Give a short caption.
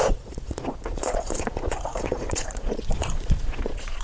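Close-miked chewing with crisp crunches as sopes are eaten, the fried masa bases crackling between the teeth and under a fork cutting through them.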